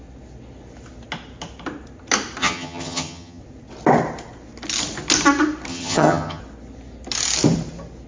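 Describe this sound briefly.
Hand ratchet clicking in short, irregular runs while bolts on the engine mount are worked loose.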